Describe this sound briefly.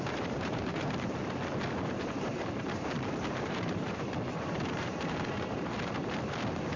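Wind buffeting the microphone over the steady rumble of a passenger train running at speed, with scattered clicks from the wheels on the rails.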